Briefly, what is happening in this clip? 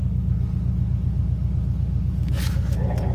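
Steady low mechanical drone from the motorhome while its Lippert auto-leveling system grounds the rear jacks, with a few faint clicks on top.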